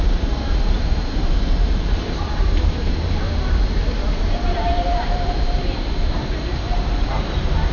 cologne, ebertplatz, ubahnstsation, fahrt zum hbf - koeln, nord, ebertplatz, ubahnstation, abends
soundmap: köln/ nrw
gang von eingang platz über rolltreppe zu bahngleis der u-bahnstation - bis einfahrt bahn, abends
project: social ambiences/ listen to the people - in & outdoor nearfield recordings